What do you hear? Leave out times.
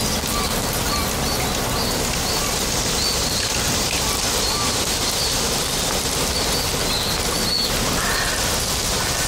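Forest ambience.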